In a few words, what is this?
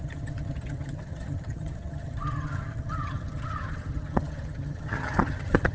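bird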